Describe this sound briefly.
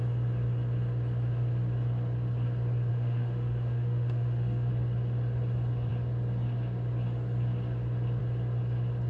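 Panasonic NA-F140B6W top-loading washing machine on a faulty spin cycle, giving a steady loud low hum.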